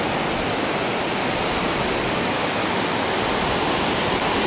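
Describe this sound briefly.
Pacific surf breaking and washing up a flat beach: a steady rush of waves, with low rumbles of wind buffeting the microphone now and then.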